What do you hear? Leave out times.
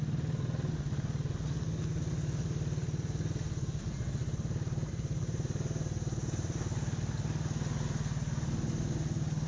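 A Honda Rubicon ATV's single-cylinder engine running steadily under way, heard close up, at a fairly even pace throughout.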